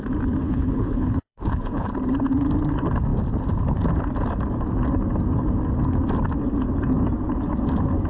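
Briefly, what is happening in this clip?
Steady wind and road rush from an electric scooter riding along at speed.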